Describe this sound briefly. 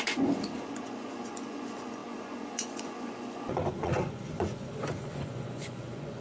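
Scattered metal clicks and knocks of an espresso portafilter and tamper being handled and locked into a Gaggia Classic's group head, with a quick run of clicks early on and single sharp knocks later, the last of them as shot glasses are set on the metal drip tray.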